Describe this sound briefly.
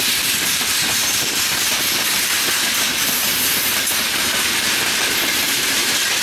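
A long freight train of open-top gondola wagons rolling past, steel wheels clacking over the rail joints in a dense, steady run of clicks over a constant rumble of the moving cars.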